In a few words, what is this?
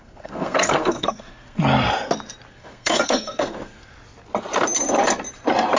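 metal castings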